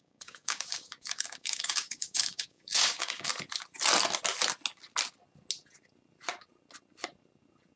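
Foil wrapper of an Upper Deck hockey card pack crinkling and tearing as it is pulled open by hand, in a run of crackly bursts loudest in the middle, followed by a few faint ticks of cards being handled.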